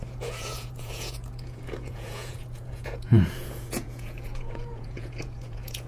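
Close-miked chewing of a mouthful of kimchi fried rice, with many small wet mouth clicks. About three and a half seconds in there is a short hummed 'mm' that falls in pitch. A faint steady low hum runs underneath.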